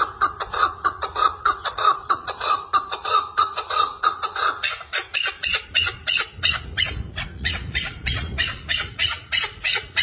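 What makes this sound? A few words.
chukar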